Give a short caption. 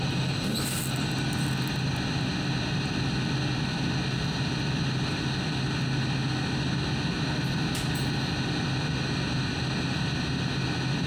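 Inside a Hong Kong Light Rail car running along the track: a steady hum of motors and wheels on rail.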